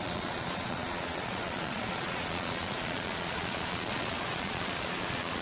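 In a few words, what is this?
stream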